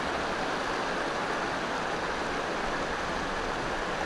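A rocky stream running over stones: a steady, unbroken rush of water.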